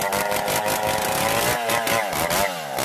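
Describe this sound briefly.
Two-stroke chainsaw ripping lengthwise through a soft pulai (kayu susu) log. The engine pitch repeatedly sags under load and climbs again as the bar works along the cut.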